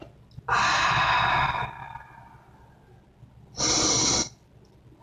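A woman's deep breaths through the mouth: three audible breaths, a long one about half a second in, then two shorter ones near the end.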